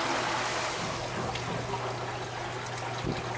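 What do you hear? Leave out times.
Water trickling into a sewage ejector basin.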